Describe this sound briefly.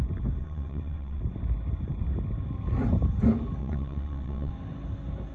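Kobelco SK85MSR 8.5-tonne tracked excavator running and moving on its tracks, its diesel engine giving a steady low rumble.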